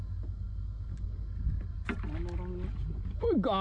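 A steady low rumble throughout, with a man's voice coming in about halfway: a hummed, held tone first, then a loud drawn-out exclamation that slides down in pitch near the end.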